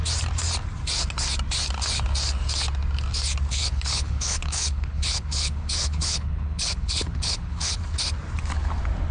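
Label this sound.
spray bottle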